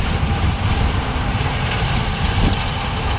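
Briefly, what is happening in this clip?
John Deere S680 combine harvester running under load while harvesting corn: a steady engine and threshing drone that slowly fades as the machine moves away.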